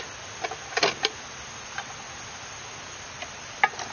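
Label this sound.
insects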